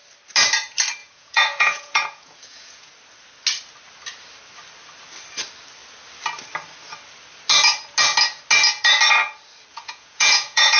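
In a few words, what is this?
anvil hammering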